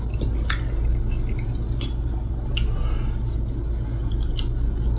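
Eating sounds: a metal fork clicking now and then against a plate, and mouth sounds of taking and chewing soft food, over a steady low hum.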